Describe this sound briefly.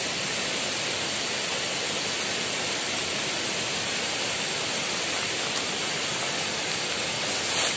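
Steady rush of water falling from a dam wall into the pool below.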